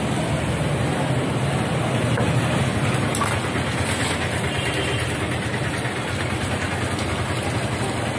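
Steady background noise of street traffic, with two short knocks about two and three seconds in.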